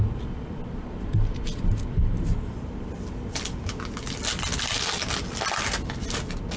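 A foil trading-card pack torn open, its wrapper crinkling as the cards are pulled out. The crinkling is loudest about four and a half to five and a half seconds in, after a few soft handling bumps at the start.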